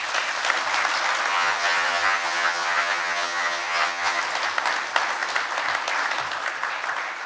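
A congregation applauding: many people clapping together, dense and steady.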